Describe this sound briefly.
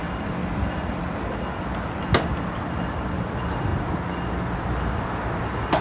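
Amtrak bi-level passenger cars rolling slowly past, a steady rumble and hum with a handful of sharp, irregular clicks from the wheels on the rails.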